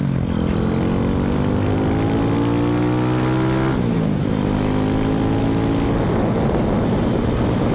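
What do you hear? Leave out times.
Single-cylinder four-stroke engine of a 2021 Boom Vader mini bike (Grom clone) with a 141 cc big-bore kit and Nibbi carburettor, running under way. It revs up through the gears.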